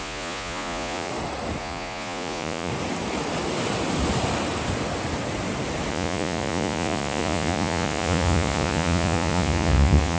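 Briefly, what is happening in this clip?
Waves on Lake Michigan breaking and washing up the shore in a continuous rush of surf, with wind gusting on the microphone.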